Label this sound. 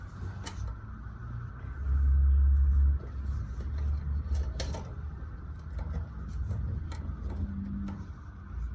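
sewing machine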